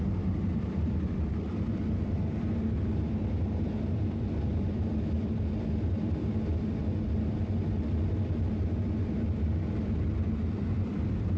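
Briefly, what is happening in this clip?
Boeing B-17 Flying Fortress in level flight, heard from inside the top gunner turret: its four Wright R-1820 Cyclone nine-cylinder radial engines and propellers droning loudly and steadily in a deep, even hum.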